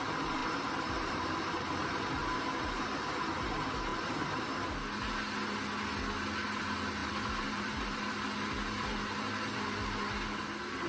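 Pink countertop blender running steadily at speed, its motor and blades pureeing chunks of papaya in liquid into a smooth juice.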